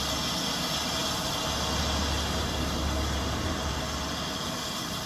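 Steam locomotive standing at the platform with steam up: a steady hiss over a low rumble.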